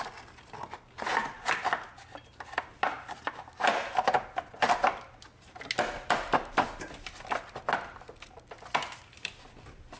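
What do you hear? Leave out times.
Car engine-bay parts being handled and refitted by hand, the timing belt cover going back on: a string of irregular clicks, knocks and rattles of parts and tools.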